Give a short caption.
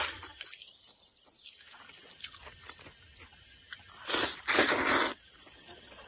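A person slurping noodles in loud slurps.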